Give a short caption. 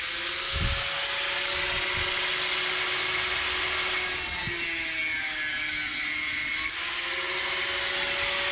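Handheld angle grinder with a cutting disc cutting through a rectangular aluminum tube: a steady hissing grind over the motor's whine.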